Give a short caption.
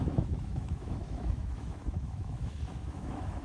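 Wind buffeting the microphone of a camera carried fast down a ski slope: a rough, fluttering low rumble that never lets up.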